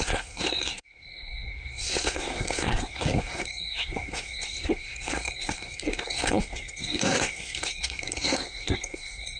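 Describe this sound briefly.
Crickets chirping steadily at night.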